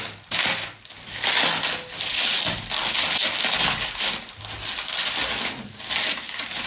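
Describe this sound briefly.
Handling noise: a few scattered thunks and knocks.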